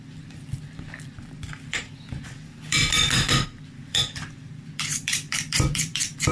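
Metal spoon clinking and scraping against a glass mixing bowl as thick cake batter is stirred. A quick cluster of loud clinks comes about two and a half seconds in, then a run of rapid clicks over the last couple of seconds.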